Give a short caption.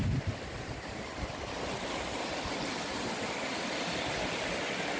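Shallow river water rushing steadily over rocks.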